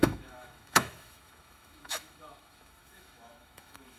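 Car front door being opened: a heavy, low thump, then a sharp click about a second later and a softer click just after two seconds.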